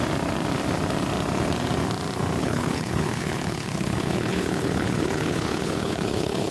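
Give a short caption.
Several flathead-engined racing go-karts running together at pace speed before the green flag: a steady, droning engine note that swells a little as the pack passes.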